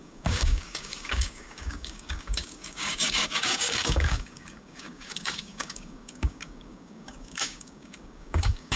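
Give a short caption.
Dry dead branches being cut into sections by hand: several stretches of rasping wood strokes, with a few single sharp cracks between them.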